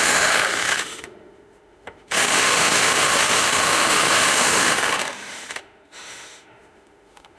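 Cordless impact wrench with a 21 mm socket loosening and spinning off car lug nuts. It runs in a burst of about a second, then after a pause a longer run of about three seconds.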